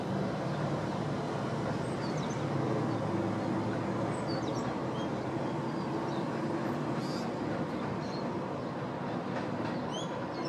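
Electric suburban train moving through the station: a steady low rumble and hum of the train, with short high chirps now and then.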